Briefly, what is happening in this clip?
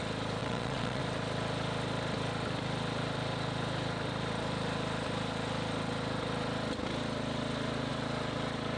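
Ariens riding mower's 17.5 hp Briggs & Stratton engine running, now that a new carburetor has cured its cranks-but-won't-start fault.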